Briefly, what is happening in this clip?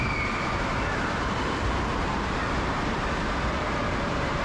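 Indoor water park din: a steady rush of running and splashing water, echoing through the large hall.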